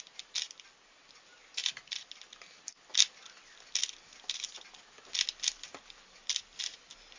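4x4 Rubik's cube being turned by hand, its plastic layers clicking and clacking in short, irregular snaps, roughly two a second.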